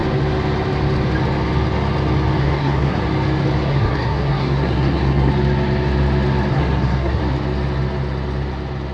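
David Brown 1290 tractor's diesel engine running steadily under way, heard from inside the cab. The sound fades out over the last few seconds and then stops.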